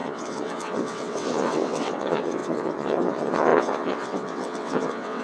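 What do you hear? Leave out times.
Steady running noise of an electric bike being ridden along a road.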